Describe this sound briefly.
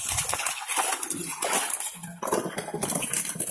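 Live fish flapping in a crowded, wet net: many irregular wet slaps and splashes as they thrash against each other and the mesh.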